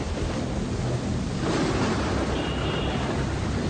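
Storm wind and heavy rain rushing loudly and steadily, with a stronger gust swelling up a little before halfway through.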